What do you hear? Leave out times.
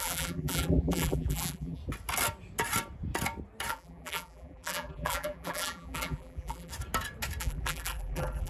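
Steel mason's trowel clinking and scraping against concrete and the edges of the paving stones while fresh mortar is spread and patted into a hole in a stone flag paving.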